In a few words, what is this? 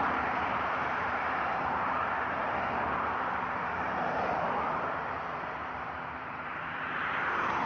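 car traffic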